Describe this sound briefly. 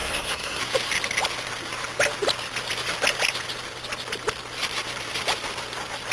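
A flock of California quail feeding in snow: a steady patter of small soft clicks and scratches as they peck and shuffle.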